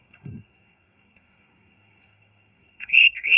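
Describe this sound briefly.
Chestnut-capped babbler (kaso-kaso) calling.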